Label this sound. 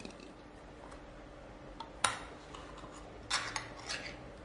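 water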